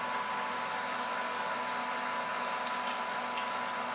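KERN Mustang 4 power pipe threading machine running under load, its die head cutting taper threads on 3-inch steel pipe: a steady motor and gear drive sound with a constant high whine and the grinding of the dies in the metal.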